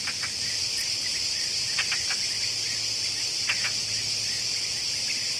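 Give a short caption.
Insects chirring in a steady high-pitched drone.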